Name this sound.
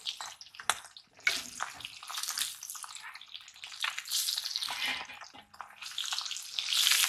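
frying fish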